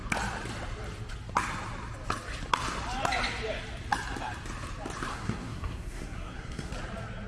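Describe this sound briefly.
Pickleball paddles striking a plastic ball.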